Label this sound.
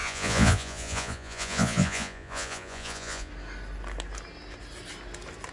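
plastic packaging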